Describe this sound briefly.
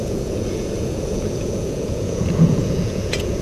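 Wind on the microphone, a steady low rumble.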